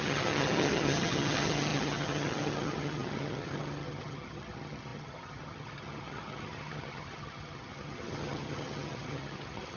Small hidden rocky cove. The sound of the sea and the sound of the rocks being dragged.